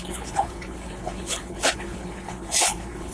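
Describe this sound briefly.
Faber-Castell Matt-Grip graphite pencil scratching across drawing paper in short, irregular strokes.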